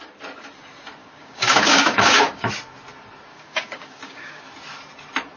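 A cat scrambling up behind a computer tower, its claws scraping and knocking on the case. There is a burst of clattering about two seconds in, then a few single knocks.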